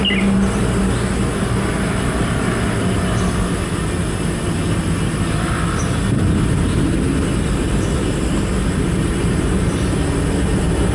桃米里, 埔里鎮 Puli Township - Ecological pool
Bird calls, Cicadas sound, Traffic Sound
Zoom H2n MS+XY